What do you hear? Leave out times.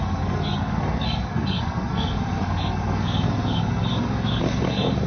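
Motorbike engines running as a pack of bikes rides along together.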